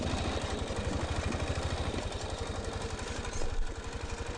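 Small gasoline engine of a portable water pump running steadily, pumping creek water. A single sharp knock sounds near the end.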